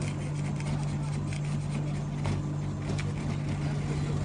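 Metal spatula scraping and clicking across the frozen steel plate of a rolled-ice-cream machine as the ice cream is rolled up. Under it runs a steady low machine hum, the machine's refrigeration unit keeping the plate frozen.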